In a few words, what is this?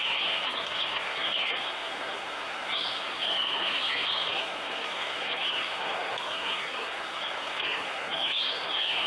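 birds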